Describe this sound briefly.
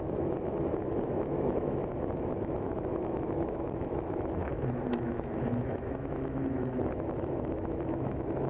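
A car being driven, heard from inside the cabin: steady road and engine noise, with a low hum that shifts in pitch now and then as the speed changes.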